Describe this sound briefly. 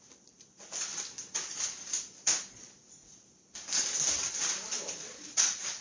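Plastic grocery bags and food packaging rustling and crinkling in irregular bursts as groceries are handled and sorted, with light knocks of boxes and cans.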